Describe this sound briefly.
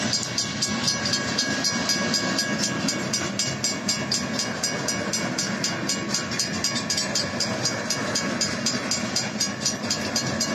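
Two WCH mechanical crossing-signal bells ringing rapidly and continuously while a freight train of covered hopper cars rolls over the crossing, its wheels rumbling and clacking on the rails.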